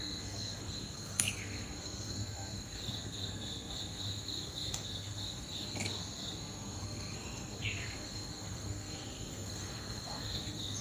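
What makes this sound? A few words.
insect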